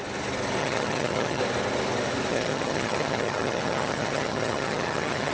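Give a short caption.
Jersey Devil Coaster running: a steady roar with a low hum as the train climbs the lift hill.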